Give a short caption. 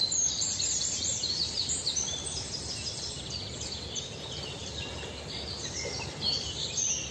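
Small birds chirping and twittering, many high calls overlapping in bouts with quieter lulls between.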